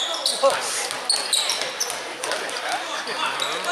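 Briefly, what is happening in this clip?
Basketball bouncing on a hardwood gym floor amid the chatter and shouts of spectators in a large echoing gym.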